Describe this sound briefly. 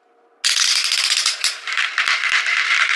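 Paper wrapping on a wooden box being slit with a utility knife and pulled away.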